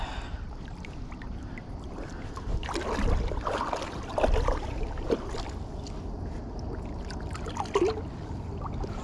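Creek water splashing and sloshing, with scattered irregular knocks and rustles.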